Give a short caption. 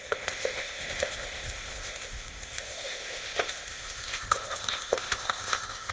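Rice balls deep-frying in hot oil in an aluminium pot, a steady sizzle, with scattered light clicks of a fork turning them against the pot.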